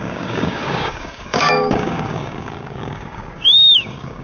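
Skateboard wheels roll on paving stones, then about a second and a half in the board strikes a hollow steel handrail with a ringing metallic clang, followed by a sharp clack. Near the end comes a short high squeak that rises and falls.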